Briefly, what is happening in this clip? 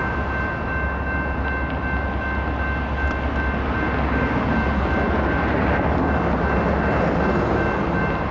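Railroad crossing warning bell ringing steadily over the rumble of rail traffic.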